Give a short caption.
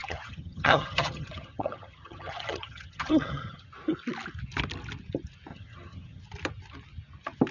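Water sloshing and lapping against the hull of a small wooden outrigger canoe, with scattered light knocks and clicks as a handline and its catch are handled in the boat.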